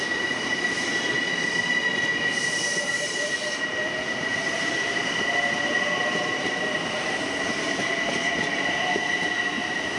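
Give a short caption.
Bombardier M-7 electric multiple-unit train starting to pull out: a steady electrical hum.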